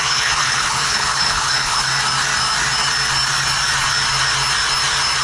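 Steady, loud hissing whir of a machine running, with a faint high whine, unchanged throughout.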